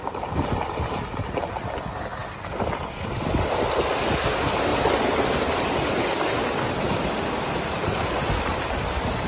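Steady rushing wind and road noise from a vehicle driving a gravel road, growing louder about three seconds in.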